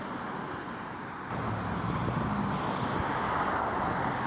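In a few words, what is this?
traffic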